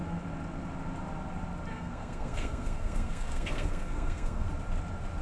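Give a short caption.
Ride noise inside a moving bus.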